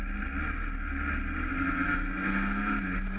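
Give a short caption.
Small two-stroke engine of a Yamaha PW mini dirt bike running under way, its pitch rising and falling as the throttle opens and closes, with wind buffeting the microphone.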